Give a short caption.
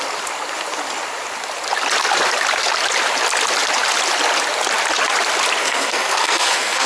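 Mountain river rushing over a stony riffle.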